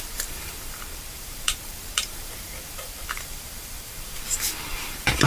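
A few faint clicks from a handheld precision glue press as its trigger is squeezed to dispense liquid glue, then one louder thump near the end as the tool is set down into its plastic stand.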